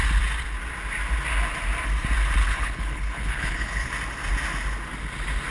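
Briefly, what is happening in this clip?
Wind buffeting the microphone during a fast downhill run on snow, with a steady hiss and scrape of edges sliding over hard-packed snow.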